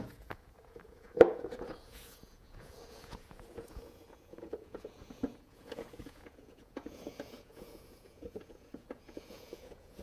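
Plastic air box cover being fitted by hand over the air filter: scattered light clicks, knocks and rustles of plastic parts, with one sharp click about one and a half seconds in.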